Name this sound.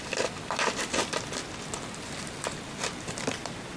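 card holder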